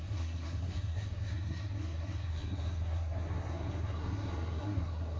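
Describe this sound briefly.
Freight train passing close by.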